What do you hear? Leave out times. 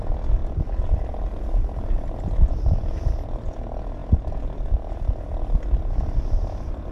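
Bicycle rolling along an asphalt path, with wind rumbling on the microphone and a steady, fluttering mid-pitched drone.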